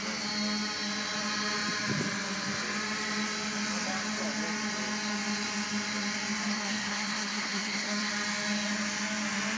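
Multirotor octocopter's eight electric motors and propellers running in flight, a steady buzz with a strong, constant low hum.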